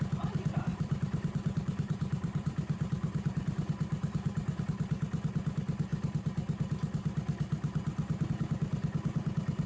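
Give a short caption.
Yamaha SR400's air-cooled single-cylinder four-stroke engine running loud, held at raised revs on the throttle.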